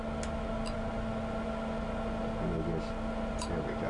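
A steady hum from a machine running in the room, with a few faint, sharp clicks of a carving knife cutting chips out of basswood, a couple near the start and one near the end.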